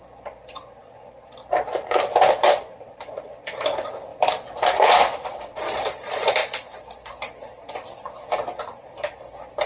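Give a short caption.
Sheet of printer paper being torn and crumpled by hand in several bursts, with small clicks and handling noises between them.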